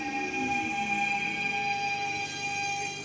Sound effects > Vehicles
"Elron" electric train arriving at a train stop and braking. Recorded with my phone.
railway, electric, passenger-train, stop, squeak, train-stop, rail, brake, electric-train, locomotive